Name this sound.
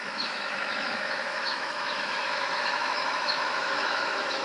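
bird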